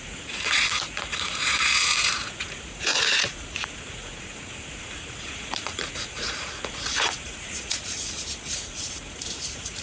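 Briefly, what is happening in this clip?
Washi tape and clear plastic stickers being peeled, crinkled and pressed onto a paper journal page, with light scrapes of a craft knife. Scattered short crackles and rips.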